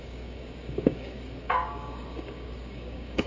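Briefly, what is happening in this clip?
Metal rigging on an aluminum truss tower with a half-ton chain hoist.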